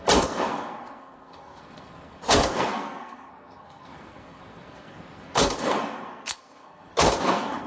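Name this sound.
pistol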